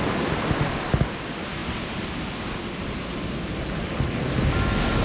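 Surf breaking and washing up a gravel beach, with wind buffeting the microphone; it eases about one and a half seconds in and swells again near the end. A couple of light knocks about a second in.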